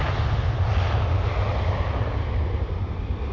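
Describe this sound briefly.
Boeing 737-800 jet engines at takeoff thrust on the takeoff roll: a loud, low jet roar that fades steadily as the aircraft accelerates away down the runway.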